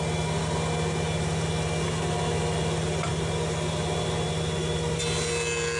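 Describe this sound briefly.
Powermatic PJ-882 jointer running with a steady hum.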